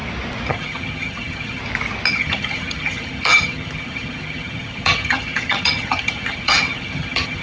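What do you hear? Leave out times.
Metal utensil clinking and knocking against a bowl while food is mixed, in scattered separate strikes over a steady low hum.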